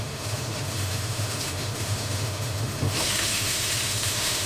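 Food frying in a pan on a gas stove, a steady sizzle that grows louder about two and a half seconds in as the glass lid comes off.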